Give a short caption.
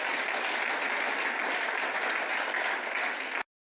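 Audience applauding.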